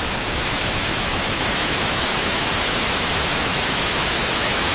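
Steady hiss of microphone preamp noise, audio interfaces turned up to high gain with no signal: first a MOTU UltraLite-mk5, then a Universal Audio Volt 876. The hiss gets slightly louder and brighter about one and a half seconds in, where one interface's noise gives way to the next.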